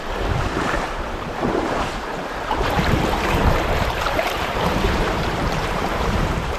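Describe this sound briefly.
River water rushing and lapping past a canoe's hull, with gusts of wind buffeting the microphone.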